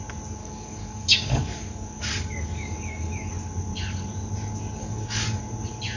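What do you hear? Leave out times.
Insects trilling: a faint, steady, high-pitched drone. A few short, sharp downward calls sound over it.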